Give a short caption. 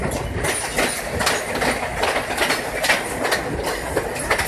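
Passenger train carriage running along the track, its wheels clattering irregularly over the rail joints, heard at an open carriage door.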